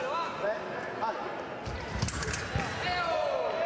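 A sabre fencing exchange: shoes squeak on the strip, then about two seconds in there is a quick flurry of stamping footwork and sharp blade clicks. Just after it comes a long shout that falls in pitch.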